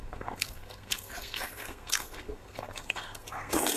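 Close-miked wet chewing and biting of saucy braised meat, in irregular smacks and squelches. A louder bite comes near the end as a fresh piece goes into the mouth.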